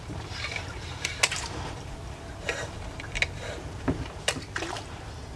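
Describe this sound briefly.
Water sloshing against a kayak's hull with a scattering of short splashes, over a low steady rumble of wind on the microphone.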